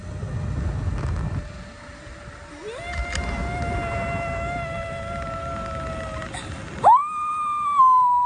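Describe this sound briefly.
Zipline trolley running along the steel cable with a whistling whine that slowly falls in pitch, over gusts of wind rumbling on the phone's microphone.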